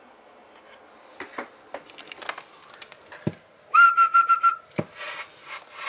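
A steady whistle held for about a second, most likely whistled into the CB radio's microphone to test its sideband transmit output. It falls between two sharp clicks, and a hiss comes in near the end.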